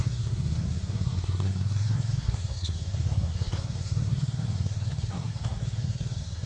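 Low, evenly pulsing rumble of a small engine running nearby, swelling a little about one and a half seconds in and slowly easing off toward the end, over a steady high hiss, with a few faint clicks.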